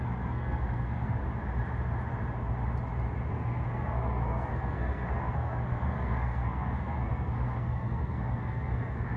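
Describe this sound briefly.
Cabin noise of a Hokuriku Shinkansen E7/W7-series train running at high speed: a steady low rumble with an even rushing noise over it.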